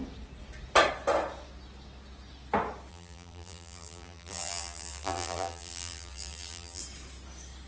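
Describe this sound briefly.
Kitchen clatter of pots, dishes and cutlery: about five sharp knocks and clinks.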